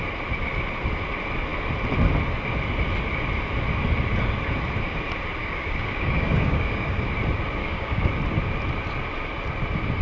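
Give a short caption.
Low, steady rumble of a DD14 rotary snowplow locomotive's diesel engines running, with wind buffeting the microphone and a faint steady high whine over it.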